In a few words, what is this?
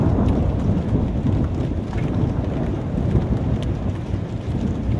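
rain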